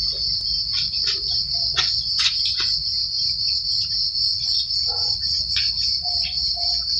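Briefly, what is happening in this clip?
Outdoor insect chorus, a steady high-pitched buzz, over a low background rumble, with scattered short clicks from cats crunching dry kibble.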